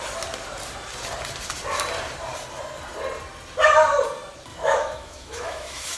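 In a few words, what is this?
dog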